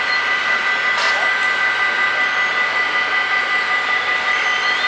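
Dutch level-crossing bells ringing continuously, a steady high ringing tone, as the crossing is closed for an approaching train. A brief sharp click sounds about a second in.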